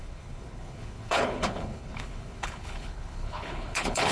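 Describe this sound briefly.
Hand tools and metal parts knocking and clanking during truck repair work.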